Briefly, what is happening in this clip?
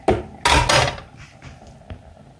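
Coffee pad machine: a few knocks and clicks as the pad is set in its holder and the machine is closed and the cup placed.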